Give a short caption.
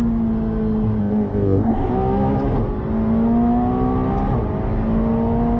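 Sports car engine accelerating hard through the gears, heard from inside the cabin.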